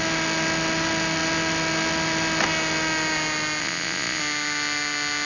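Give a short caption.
Electric motor and propeller of a Tek Sumo foam flying wing, heard from its onboard camera, whining steadily in flight over a rush of air.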